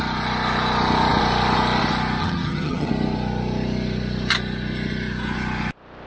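John Deere 33 hay elevator running: its old electric motor hums steadily and the freshly tensioned drive chain runs over the sprockets, with two sharp ticks. The sound cuts out abruptly about five and a half seconds in and comes back quieter.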